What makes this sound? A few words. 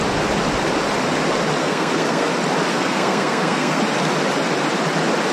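river rapids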